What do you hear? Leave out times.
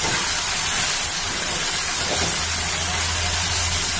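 Onions, capsicum and green chillies sizzling in oil and sauces in a kadai over a high gas flame, a steady hiss, while being stirred with a perforated metal spoon.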